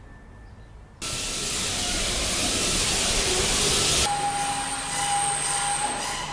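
A loud steady hiss starts suddenly about a second in and stops abruptly about four seconds in. It is followed by a steady hum with a thin high whine.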